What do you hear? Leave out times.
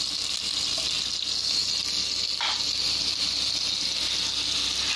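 Butter melting and sizzling in a hot, oiled frying pan, a steady hiss.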